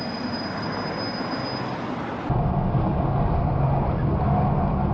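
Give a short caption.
Double-decker diesel buses passing on a road.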